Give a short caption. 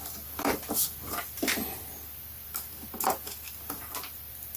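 Scattered light clicks and taps of a computer power supply's casing and its replacement fan being handled and fitted.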